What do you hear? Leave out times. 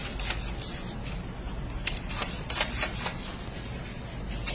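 A cat pawing and scrabbling at a computer monitor and desk: a quick, irregular string of faint taps and scratches.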